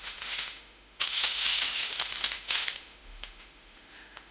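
Strip of small plastic bags of diamond-painting drills crinkling as it is handled, in a louder stretch from about a second in to nearly three seconds, then only faintly.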